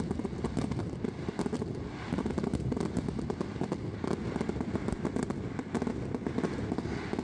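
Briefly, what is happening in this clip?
Aerial fireworks display: a dense, continuous barrage of shell bursts and crackling.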